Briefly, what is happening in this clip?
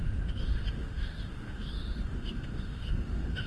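Bald eagle chicks peeping.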